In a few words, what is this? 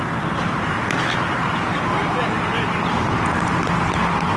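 catcher's mitt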